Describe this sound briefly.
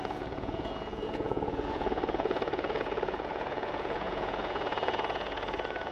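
PZL W-3 Sokol twin-turbine helicopter flying low and hovering, a steady loud mix of rotor beat and turbine noise.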